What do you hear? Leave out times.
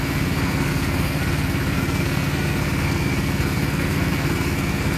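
Engines of a small water-well drilling rig running steadily at a fast idle: a loud, even engine sound with a low throb that pulses unevenly.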